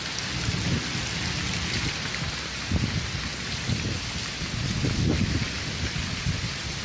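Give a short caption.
Heavy rain hissing down on a flooded street, with floodwater running over the cobbles. Loud low rumbles swell and fade several times.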